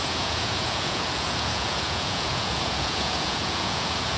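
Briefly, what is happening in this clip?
Wind buffeting a camcorder microphone: a steady rushing noise with a fluttering low rumble.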